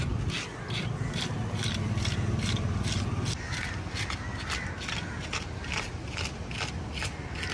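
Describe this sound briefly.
Fish scales being scraped off a large spotted fish with a hand scaler.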